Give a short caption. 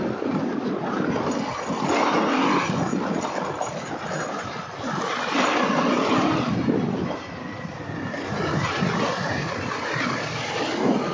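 Honda XL650V Transalp's 650 cc V-twin engine running as the bike rides a muddy dirt track, heard under heavy wind and tyre noise that swells and dips over the ride.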